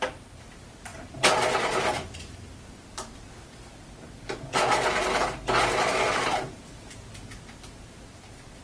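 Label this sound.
sewing machine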